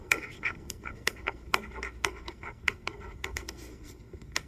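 Felt-tip pen writing on paper over a clipboard: faint, short scratchy strokes, irregular, two or three a second, as letters are written out.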